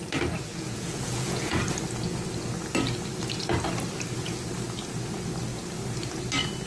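Keema pakoras deep-frying in hot oil in a kadhai, a steady sizzle, as a metal slotted spoon turns them. About five sharp clinks of the spoon against the pan are spread through it.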